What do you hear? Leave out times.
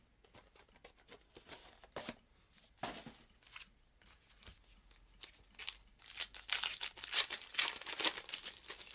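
Trading cards being handled and set down, with scattered light clicks and taps.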